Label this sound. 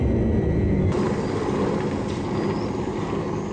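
trolleybus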